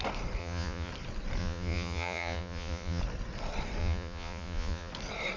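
Wind rumbling and buffeting on the handlebar microphone of a moving bicycle, over the rolling noise of its tyres on the paved path.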